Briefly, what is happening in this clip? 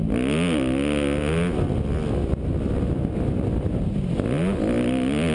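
Yamaha YZ250F motocross bike's four-stroke single-cylinder engine, heard from the rider's helmet, revving up and falling off again and again as it is ridden hard around the track.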